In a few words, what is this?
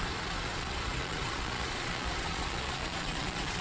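vehicle engine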